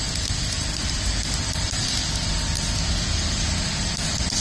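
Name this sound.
campfire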